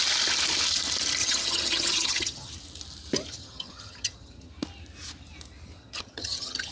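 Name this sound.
pouring water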